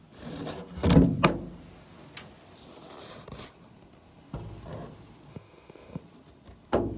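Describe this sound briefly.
Handling noise: irregular knocks and scraping as a small camera is pushed and bumped around inside a Cessna's aluminium wing.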